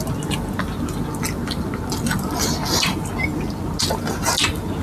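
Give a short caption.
Close-up mukbang eating sounds: chewing and lip smacks as rice and pork are eaten by hand. Scattered sharp wet clicks sound over a low steady background hum.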